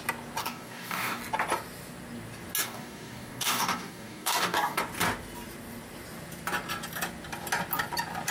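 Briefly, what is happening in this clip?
Light metallic clicks and taps from a steel screwdriver working against the tabs of a pressed-steel toy truck body as it is pried apart. They come at irregular intervals.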